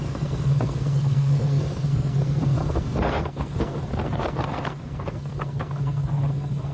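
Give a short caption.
A small motorboat's engine running with a steady low hum under the rush of wind buffeting the microphone.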